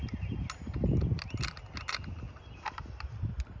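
Handling of a nylon alpine draw sling and its carabiners while an overhand knot in the sling is pulled tight: rustling with scattered light clicks and ticks.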